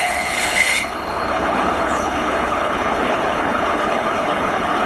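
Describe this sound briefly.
A GWR Class 43 high-speed train passing slowly: the diesel power car runs with a steady hum over the rumble of coaches on the rails.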